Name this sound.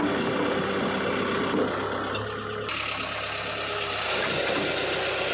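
backhoe loader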